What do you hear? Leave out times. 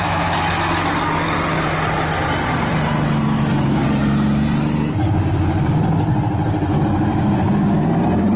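Race cars driving past one after another, their engines revving up and down through gear changes and holding steady notes between.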